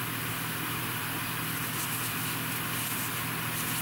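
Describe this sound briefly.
Steady low hum with an even hiss under it, from an unseen machine or appliance in the room. Faint, brief soft ticks and rustles come from a crochet hook working cotton yarn.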